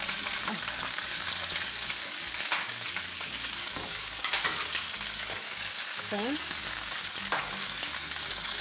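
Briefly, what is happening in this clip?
Lamb shank pieces sizzling steadily in hot oil in a frying pan as they are seared brown on all sides, with a few light clicks.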